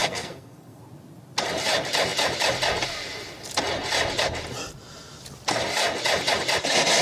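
Ford Focus starter motor cranking the engine three times in a row, each try a couple of seconds long with pauses between, and the engine never catches: the car won't start.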